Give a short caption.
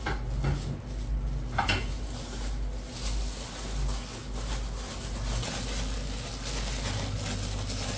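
Thin plastic food-prep gloves crinkling, with wet squishing and rubbing, as hands work a spice paste into a whole fish in a plastic tub.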